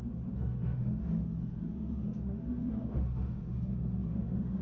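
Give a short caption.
Alstom Citadis 402 tram running, heard from inside the car: a steady low rumble with a hum from the running gear.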